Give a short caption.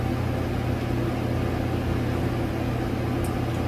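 Steady low machine hum, even and unchanging.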